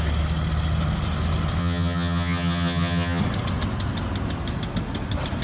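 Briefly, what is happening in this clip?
Diesel freight locomotive engine running steadily.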